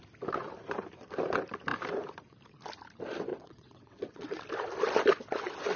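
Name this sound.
water sloshing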